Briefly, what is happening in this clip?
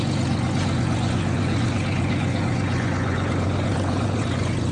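Hawker Hurricane Mk.I's Rolls-Royce Merlin III V12 engine running steadily at low taxiing power, propeller turning, with a deep, even note.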